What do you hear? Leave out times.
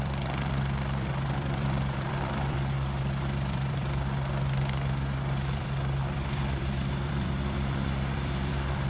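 Agusta A109K2 helicopter running on the ground, its twin turboshaft engines and main rotor turning steadily: a low, even rotor drone with a thin, steady high turbine whine above it.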